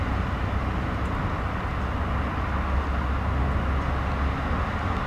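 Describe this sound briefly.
Steady low drone of the cargo ship Arklow Willow's diesel engine as she gets under way, heard under an even hiss.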